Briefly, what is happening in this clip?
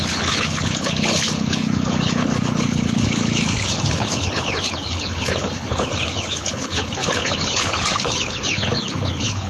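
Chickens clucking, with hands rubbing and cleaning charred goat meat in a plastic basin.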